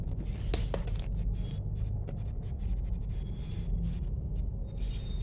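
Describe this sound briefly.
Close handling noises of scrapbooking: a small plastic zip bag and paper being handled and pressed on a journal page, giving scratchy rustles and light clicks.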